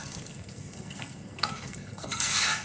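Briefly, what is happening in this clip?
Wooden spatula stirring and turning chicken pieces through wet masala in a nonstick pot.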